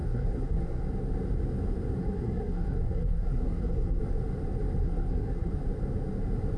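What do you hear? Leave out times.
Steady road and engine noise of a car driving on city streets, heard from inside the cabin.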